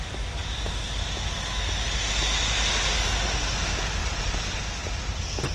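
A vehicle's rushing noise that swells to a peak in the middle and fades again, over a steady low traffic rumble.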